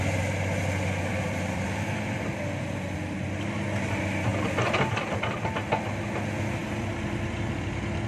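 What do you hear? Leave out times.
Heavy diesel engine running steadily.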